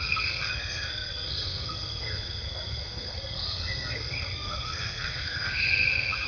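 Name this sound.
insects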